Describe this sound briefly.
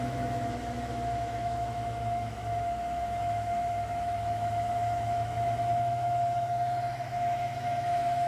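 A heavy truck's engine labouring up a steep climb.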